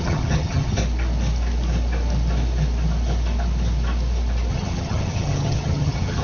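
Metal spoon stirring macaroni salad in a glass bowl: irregular light clicks and scrapes of the spoon against the glass, several a second, over a steady low hum.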